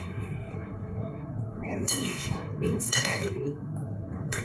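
Metal spoon clinking against a glass bowl while a vegetable salad is tossed. There are about four sharp clinks with a short ring, and the loudest comes about three seconds in.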